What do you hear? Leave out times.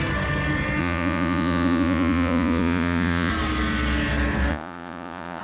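Race car engine at speed trackside.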